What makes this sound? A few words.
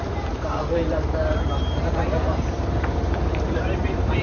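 boat engine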